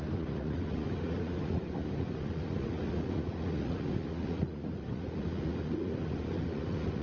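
Diesel locomotive running at speed, heard from inside its cab: a loud, steady mix of engine noise and wheels rolling on the rails.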